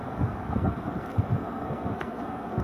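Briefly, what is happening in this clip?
Kitchen knife cutting and prying open a stiff clear plastic blister pack: irregular crackling, scraping and snapping of the plastic, with handling knocks throughout.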